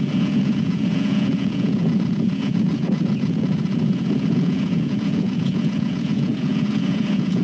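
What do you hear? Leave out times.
A vehicle engine running steadily, a low even drone picked up by a railway webcam's outdoor microphone.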